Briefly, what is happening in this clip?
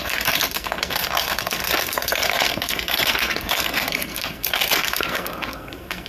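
A 1991 Leaf Studio baseball card pack wrapper crinkling and crackling as it is handled and torn open by hand.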